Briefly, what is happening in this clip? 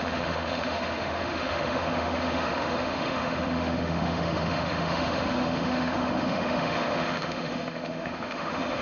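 Bell light helicopter with a two-bladed main rotor, its turbine and rotor running steadily in hover and flight.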